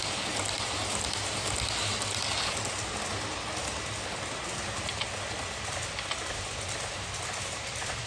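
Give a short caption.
HO-scale model train running on the layout's track.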